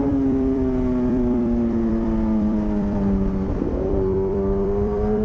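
Kawasaki ZX-10R superbike's inline-four engine under way, its pitch slowly easing down for about four seconds, then climbing again after a brief break about three and a half seconds in as the bike picks up speed. Low wind rush runs underneath.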